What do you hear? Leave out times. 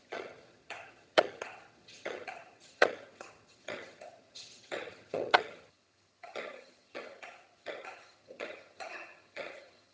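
Table tennis ball bouncing off the table and being hit back and forth with paddles in a rally.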